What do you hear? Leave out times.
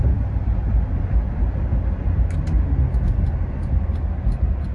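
2004 Chevrolet SSR's 5.3-litre V8 heard from inside the cabin while cruising, a steady low engine drone with road noise.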